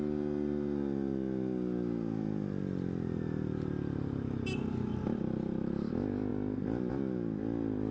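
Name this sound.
motorcycle engine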